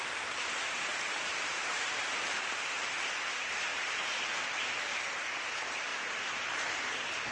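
Audience applauding steadily, easing off at the very end.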